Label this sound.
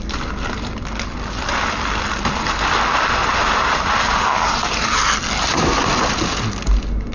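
plastic wrapper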